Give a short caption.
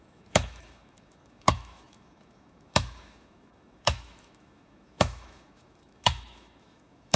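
Hatchet chopping into a thin standing tree trunk near its base.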